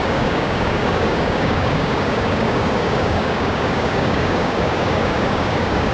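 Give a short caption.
Shallow mountain river rushing over boulders in rapids: a steady, even rush of white water.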